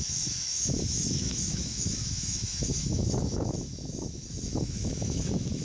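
Wind buffeting the phone's microphone: an uneven low rumble that swells and falls, over a steady high hiss.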